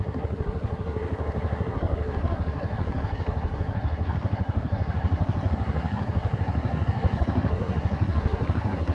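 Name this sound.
helicopter rotor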